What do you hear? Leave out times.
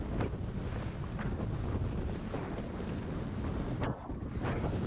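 Heavy wind rushing over the microphone of a helmet camera on a horse being ridden at speed across open ground. The noise is loud and continuous.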